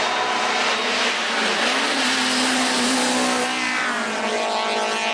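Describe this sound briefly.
Small racing cars' petrol engines revving hard as they climb past, one after another. The engine pitch climbs and drops again and again through gear changes and lifts for corners.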